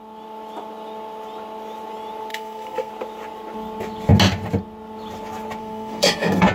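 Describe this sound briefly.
Arc welding a steel nut onto a BMW E36 front subframe.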